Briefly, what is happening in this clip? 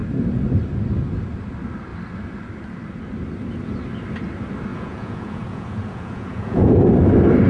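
Thunder from a severe supercell rumbling in several long rolls.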